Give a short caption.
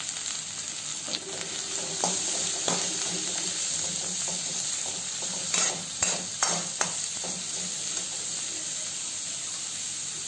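Sliced onions sizzling in hot coconut oil in a pan on low heat, a steady hiss with scattered crackles.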